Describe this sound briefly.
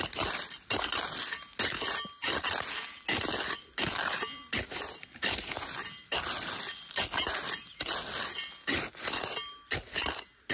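Small metal hand trowel scraping and digging into dry, gravelly soil: quick gritty scrapes with clinks of the blade on small stones.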